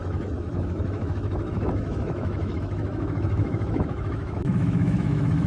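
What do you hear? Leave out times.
Outboard motor of an inflatable rescue boat running under way, with wind and water noise.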